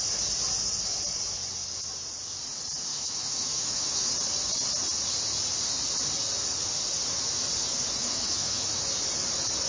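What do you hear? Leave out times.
A steady, high-pitched chorus of summer cicadas shrilling.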